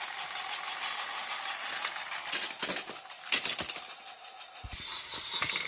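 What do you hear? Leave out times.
Battery-powered Thomas & Friends TrackMaster toy engines, their small electric motors whirring and gears grinding as two engines push head to head on plastic track. Clusters of sharp clicks and rattles come in several times, and the running sound drops out briefly a few times.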